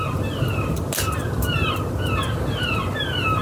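Wood fire in a metal fire pit crackling, with one sharp loud pop a little under halfway through. Behind it a bird calls in quick short falling notes, about three a second.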